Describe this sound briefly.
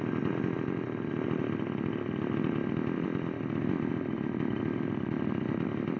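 Two-stroke chainsaw engine idling after a rebuild with a new piston, rings and cylinder to replace broken rings.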